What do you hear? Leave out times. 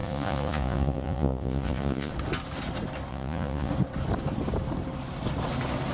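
2000 Kubota KX61-2 mini excavator at work, its diesel engine running steadily with a steady whine over it, and occasional knocks as the machine tracks and moves its arm and bucket.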